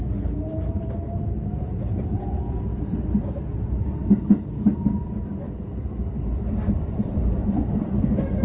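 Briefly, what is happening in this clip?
Keikyu electric express train heard from inside the carriage as it pulls away and runs: a steady low rumble.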